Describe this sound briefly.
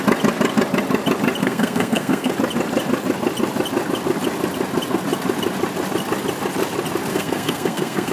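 An engine running steadily with a regular pulsing beat, belt-driving a 28-inch IHC wooden threshing machine on its first run in 59 years.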